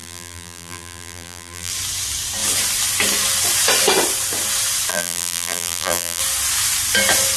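Chicken and red bell pepper strips sizzling in a nonstick pan. The sizzle is muffled and quieter for the first couple of seconds while the pan is covered, then turns loud and open. From about two and a half seconds in, a spatula scrapes and knocks against the pan in irregular strokes as the stir-fry is tossed.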